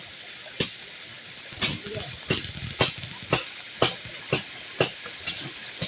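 Bolo knife chopping at wood or stems in a steady rhythm of about two sharp strikes a second, over a steady background hiss.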